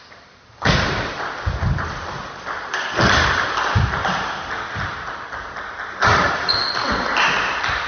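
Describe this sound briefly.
Celluloid table tennis ball clicking off bats, table and floor in a reverberant hall, in uneven runs of sharp ticks, with some heavier low thuds among them.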